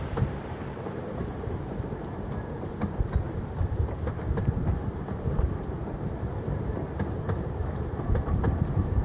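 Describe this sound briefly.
Steady heavy rain mixed with the low rumble of a 15-inch gauge train's coaches rolling past, with scattered clicks from the wheels on the track.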